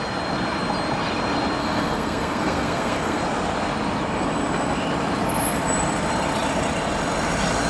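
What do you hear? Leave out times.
Boeing 777-200ER jet airliner on approach, its engines heard as a steady, rushing rumble that swells again as it comes nearer.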